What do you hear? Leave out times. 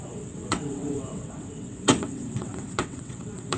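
A screwdriver tightening the small screws of a laptop CPU heatsink: a few sharp, scattered metal clicks of the driver tip on the screw heads.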